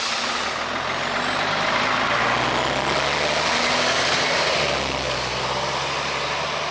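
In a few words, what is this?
bus engine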